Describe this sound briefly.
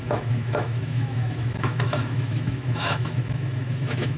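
Kitchen knife chopping on a plastic cutting board.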